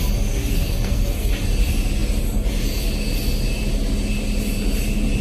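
Steady low rumble and hum of a train heard from inside the passenger carriage, with a faint steady high whine above it.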